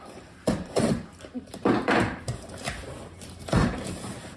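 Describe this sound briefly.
Cardboard shipping box being cut open with a knife and its lid pried up: a run of scrapes, rustles and sharp cardboard knocks.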